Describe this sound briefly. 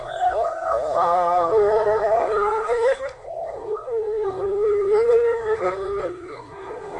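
Wolves howling, set off by sirens in the distance.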